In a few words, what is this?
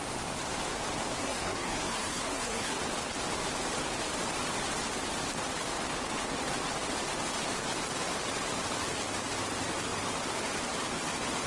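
rain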